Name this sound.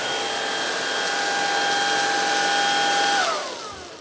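vacuum cleaner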